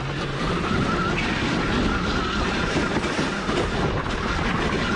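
Home-built electric dirt bike with a Zero SR motor riding over a rough dirt trail: a steady rush of wind and tyre and chassis rattle over the ground, with a faint wavering whine from the electric drivetrain and no engine note.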